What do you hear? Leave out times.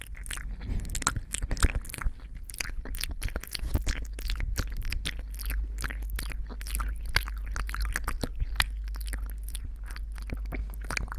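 Close-miked ASMR mouth sounds.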